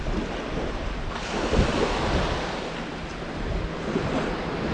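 Small waves washing up and breaking on a sandy shore, one surging in louder about one and a half seconds in, with wind rumbling on the microphone.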